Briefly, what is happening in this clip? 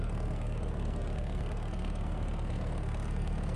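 Case backhoe loader's engine running steadily under work, loud and close.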